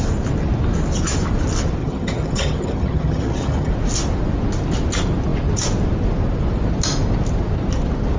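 Close-miked eating sounds from snow crab legs: a string of about seven short, sharp smacks and crackles, spaced irregularly, as the crab meat is sucked and bitten out of the shell, with quiet chewing in between.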